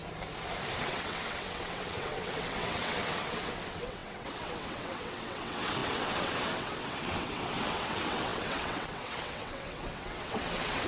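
Small sea waves breaking and washing onto a sand beach, the surf swelling and easing every few seconds.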